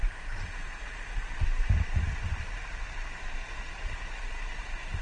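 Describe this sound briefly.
Steady rush of river water spilling over a low concrete weir, with irregular low thumps and a few clicks from handling close to the microphone.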